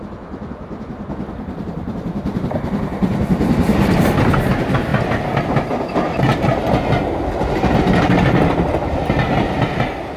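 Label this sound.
train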